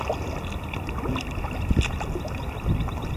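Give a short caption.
Wind buffeting the microphone with a steady low rumble, while choppy lake water laps and splashes against a kayak's hull in short irregular slaps.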